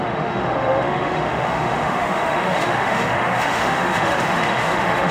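Boeing 747-400 freighter's four jet engines running while it taxis: a loud, steady rush with a faint steady whine, growing slightly louder about half a second in.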